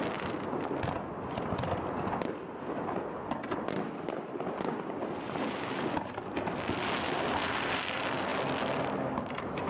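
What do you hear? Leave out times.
Fireworks display: a long, irregular run of bangs and crackles from aerial shells and low-fired shots.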